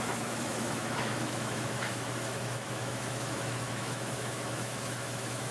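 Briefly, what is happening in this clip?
Steaks sizzling on a flaming grill, over a steady low kitchen hum.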